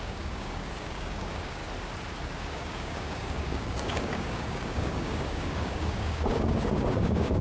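Steady rain falling. About six and a half seconds in, a low rumble of thunder rolls in for a second or two and is the loudest sound.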